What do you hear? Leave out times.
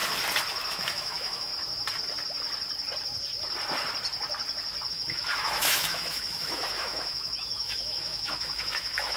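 A steady high-pitched insect drone runs throughout, and about five short, louder splashes break in as an African elephant works its trunk in the muddy water of a waterhole.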